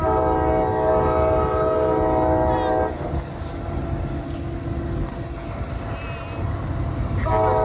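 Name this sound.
train horn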